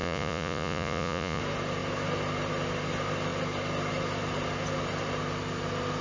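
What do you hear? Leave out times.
Hoover Dynamic 1400 front-loading washing machine running, its motor and turning drum making a steady hum with no knocking.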